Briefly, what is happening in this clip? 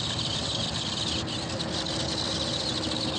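Small electric motor and gears of a toy RC rock-crawler buggy running steadily.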